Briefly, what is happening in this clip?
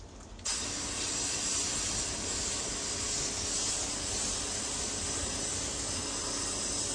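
Pressure-washer jet spraying water onto a split air conditioner's indoor coil during cleaning: a steady hiss of spray over the washer pump's hum.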